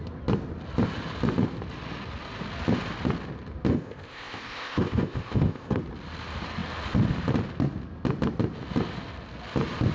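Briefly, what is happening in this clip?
Aerial fireworks display going off in rapid, irregular volleys.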